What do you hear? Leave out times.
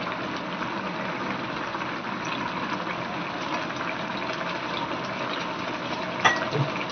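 Broth simmering in a stainless-steel wok, a faint steady bubbling.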